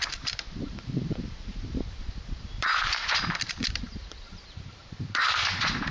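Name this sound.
rifle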